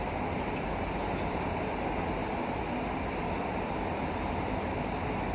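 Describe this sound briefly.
Steady, even rushing noise, heaviest in the low and middle range, with no distinct clicks or knocks standing out.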